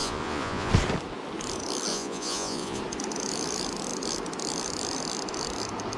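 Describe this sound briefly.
Spinning reel clicking and whirring as a hooked chinook salmon is played, over the steady rush of river water.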